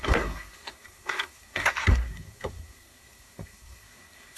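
Stripped Razor E100 scooter frame and wheels knocking and clattering against a wooden workbench as it is set down and shifted into place, a string of thuds with the loudest about two seconds in, then quiet.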